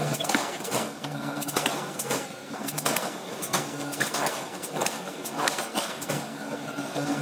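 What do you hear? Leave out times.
Hot forging of a red-hot steel ring on an open die.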